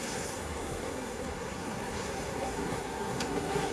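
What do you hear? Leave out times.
Eggs beaten with a spoon in a steel tumbler.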